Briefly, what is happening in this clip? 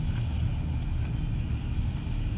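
A steady chorus of night insects chirping, a high, slightly pulsing trill.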